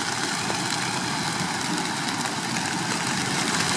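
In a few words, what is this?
pigeon wings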